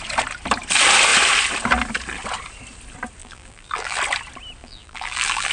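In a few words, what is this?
water splashing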